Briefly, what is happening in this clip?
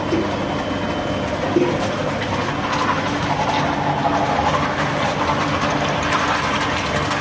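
Industrial meat-processing machinery, a large meat grinder among it, running with a steady mechanical drone and a low motor hum.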